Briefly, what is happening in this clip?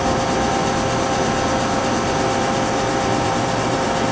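Hardinge Conquest T42SP CNC lathe running: a steady mechanical hum with several steady whining tones that do not change.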